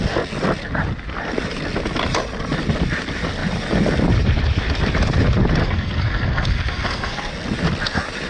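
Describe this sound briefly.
Mountain bike descending a dry dirt singletrack: tyres rolling over dirt and the bike knocking and rattling over bumps, many sharp clicks throughout. Wind rushes steadily over the camera microphone, with rumbling swells.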